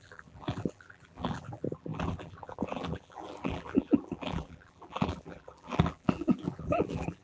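A foal sniffing and snuffling right at the microphone as it nuzzles it, with irregular soft clicks and rustles throughout and a couple of short squeaky sounds near the end.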